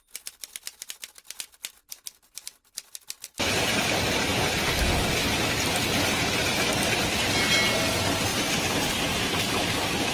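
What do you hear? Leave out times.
Heavy hailstorm: hailstones pelting the ground in a dense, steady clatter.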